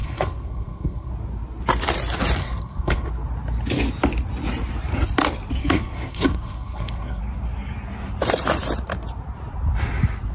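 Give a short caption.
Plastic liner of a wicker hanging-basket planter crinkling as soil is put into it.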